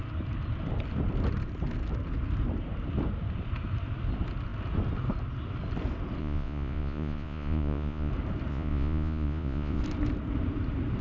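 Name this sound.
vehicle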